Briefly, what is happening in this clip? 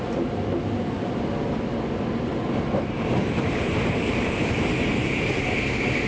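Electric train running on rails: a steady rumble of wheels on track.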